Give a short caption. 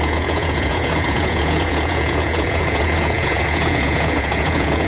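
Turbocharged Hyundai four-cylinder (4G63-type) engine in a Foxbody Mustang drag car, idling at the starting line.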